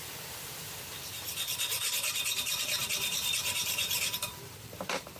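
Round hand file rasping the cut edge of a metal ring in quick back-and-forth strokes for about three seconds. A single sharp knock follows about four and a half seconds in.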